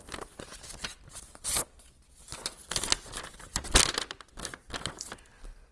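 A folded sheet of paper being unfolded and handled: irregular crinkles and rustles close to the microphone, the sharpest crackle about four seconds in.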